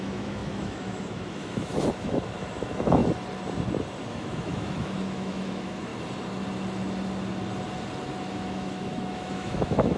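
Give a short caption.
Diesel engine of a sign crane truck running steadily, with a constant low hum.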